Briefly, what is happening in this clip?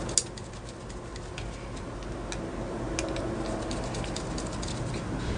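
Screwdriver working the screw of a metal cable clamp on a generator's power cable.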